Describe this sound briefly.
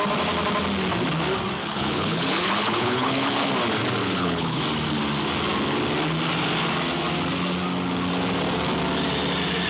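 Several demolition derby cars' engines revving up and down over and over at the same time, loud and without a break.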